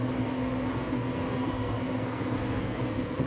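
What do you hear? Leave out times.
Siemens Charger SC-44 diesel-electric locomotive with its Cummins QSK95 engine running under way: a steady drone with a constant hum over rail noise.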